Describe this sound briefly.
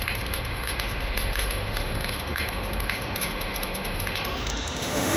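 Swollen, flooded river pouring over a weir.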